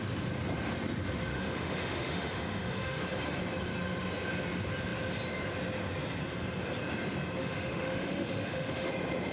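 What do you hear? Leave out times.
Double-stack intermodal freight train's well cars rolling past close by: a steady, loud rumble and clatter of steel wheels on the rail, with a thin steady squeal from the wheels riding over it.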